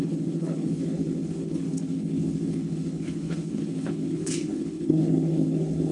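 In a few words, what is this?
ringing tones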